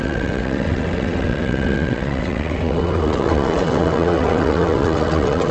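John Deere 770 compact tractor's three-cylinder diesel running steadily under load, driving the spinning blades of a King Kutter 6-ft finish mower as it cuts grass. About three seconds in, the sound grows louder and fuller.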